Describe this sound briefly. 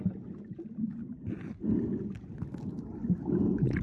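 Muffled water sloshing and gurgling around a microphone held underwater.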